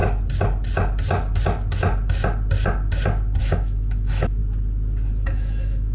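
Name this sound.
knife chopping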